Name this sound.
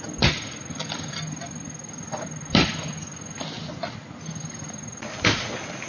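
hoe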